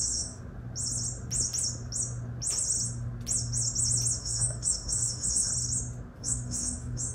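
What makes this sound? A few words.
chirping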